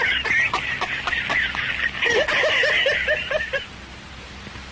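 A person laughing in quick repeated "ha-ha" bursts, in two bouts, stopping about a second before the end and leaving only a steady hiss.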